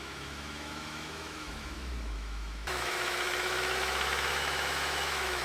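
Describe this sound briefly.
Volkswagen EA888 2.0 TSI turbocharged four-cylinder engine running at about 2000 rpm with a light knocking rattle, which the owner takes for big-end bearing knock.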